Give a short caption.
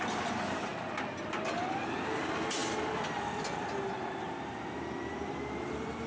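Diesel side-loader garbage trucks driving past. The engine pitch rises and falls as they pull through and shift, with a few brief sharp noises along the way.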